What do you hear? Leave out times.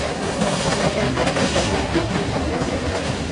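Freight cars of a CN train (tank cars, covered hoppers, a bulkhead flatcar) rolling past close by: steady wheel rumble and clickety-clack over the rail joints, with brief high-pitched wheel squeals a few times.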